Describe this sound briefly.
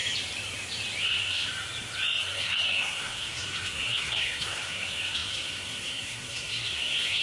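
Wild turkey gobbling over a chorus of songbirds chirping and singing.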